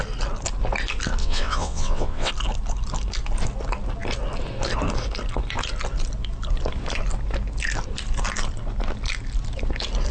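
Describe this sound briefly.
Close-miked eating of snails in chili oil: wet chewing and biting, with many short sharp clicks and smacks throughout as the meat is pulled from the shells and chewed.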